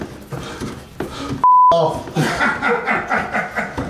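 A censor bleep: one short steady beep a little before halfway, with all other sound muted under it, covering a word. Men chuckling and laughing follow it.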